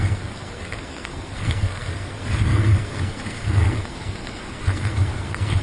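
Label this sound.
skis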